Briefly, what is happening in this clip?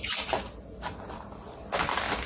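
Plastic cling wrap crinkling and rustling in several irregular bursts as it is stretched over a bowl and pressed down around the rim by hand.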